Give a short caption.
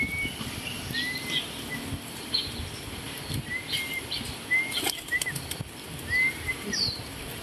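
Feral pigeons flapping and fluttering their wings as they crowd in and fly up to a hand holding food.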